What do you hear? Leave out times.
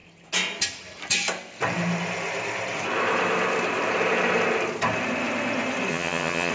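Multi-spindle tapping machine running, its spindle motor humming and coolant spraying.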